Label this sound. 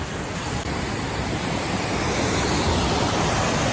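river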